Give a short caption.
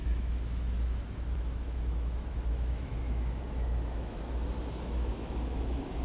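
Road traffic on a wet street with a steady low rumble of wind on the microphone.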